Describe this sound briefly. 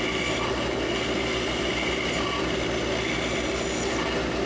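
Large bandsaw running.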